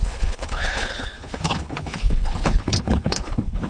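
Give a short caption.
Irregular metal clicks, knocks and rattles from hand work in a pickup truck's engine bay, over a steady low rumble.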